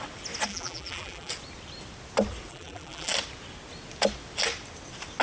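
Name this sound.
debarking tool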